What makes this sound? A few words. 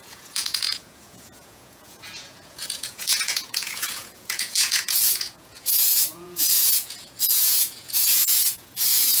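hand rubbing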